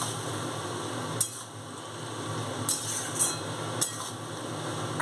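Metal spatula stirring a simmering prawn and vegetable curry in a metal wok, with a steady sizzling hiss from the pan. It knocks against the wok about half a dozen times.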